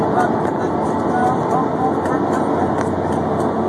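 Steady highway road noise of a car in motion, heard from inside the cabin with the phone's microphone held against the rear side window.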